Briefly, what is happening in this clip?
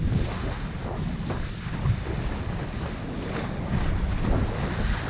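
Wind buffeting the microphone in a steady low rumble, over the hiss and repeated slaps and splashes of a kiteboard skimming across choppy water.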